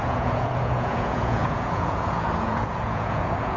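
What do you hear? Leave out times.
Steady traffic noise from cars passing on a multi-lane highway: a constant hiss of tyres over a low engine hum.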